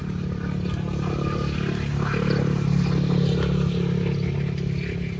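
An engine running with a steady low hum that swells a little around the middle and eases off toward the end.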